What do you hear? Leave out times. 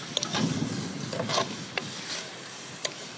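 Wooden spoon stirring and scraping in a metal pan on a wood-fired drum stove, with scattered sharp clicks and knocks over a low steady rumble.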